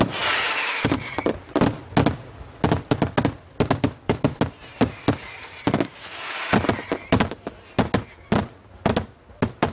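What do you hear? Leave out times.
Daytime aerial fireworks.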